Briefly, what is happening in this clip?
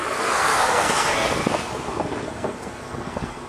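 A car passing on the highway close by.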